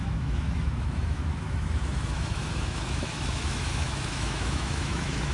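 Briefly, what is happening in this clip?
Low engine and road rumble heard from inside a moving car in traffic.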